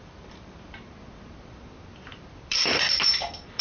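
Spring-loaded Zappa bottle-cap launcher firing with a sudden snap about two and a half seconds in, and the metal bottle cap clattering and ringing for about a second as it lands across the room. A few faint handling ticks come before it.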